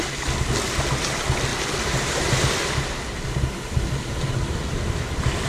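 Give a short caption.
Waves washing onto a beach.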